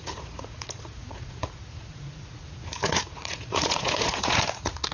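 Clear plastic film wrapped over a boxed wooden toy train crinkling as the box is handled: faint scattered clicks at first, then louder bursts of crinkling from about three seconds in.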